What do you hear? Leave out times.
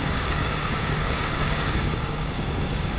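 Mazdaspeed3's turbocharged 2.3-litre four-cylinder heard from inside the cabin, pulling hard on track with wind and tyre noise.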